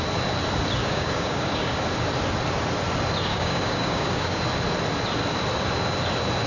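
Outdoor ambience: a steady low rumbling noise with a thin steady high tone and a few faint bird chirps.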